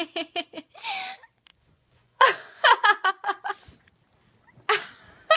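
Young women laughing hard, in three bouts of quick repeated ha-ha pulses with short pauses between them.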